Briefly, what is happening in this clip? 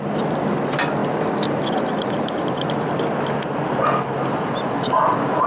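Scattered metallic clinks and knocks of camp gear being handled.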